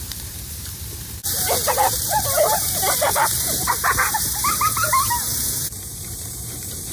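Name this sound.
grill sizzle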